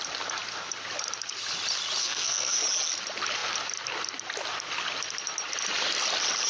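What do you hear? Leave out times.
Seawater washing and splashing over the rocks at the water's edge, swelling and easing in surges, with a faint steady low hum underneath.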